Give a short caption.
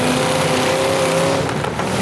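Several demolition derby car engines running and revving, their pitch rising and falling.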